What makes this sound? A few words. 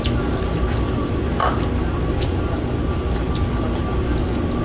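chopsticks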